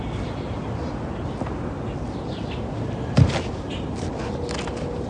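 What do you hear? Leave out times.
Dry leaves and soil rustling and crackling as hands pull dead plant matter out of a planter tub, over steady outdoor hiss with small birds chirping now and then.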